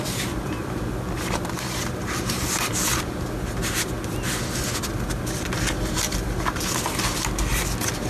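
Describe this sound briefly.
Paper handling.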